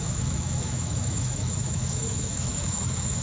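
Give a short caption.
Steady outdoor ambience: insects droning at a constant high pitch over a steady low rumble.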